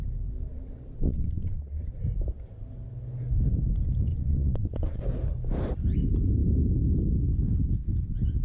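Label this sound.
water splashing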